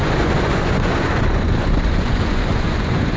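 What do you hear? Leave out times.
Yamaha XT250 motorcycle under way, its engine and road noise mostly covered by wind buffeting the microphone, steady throughout.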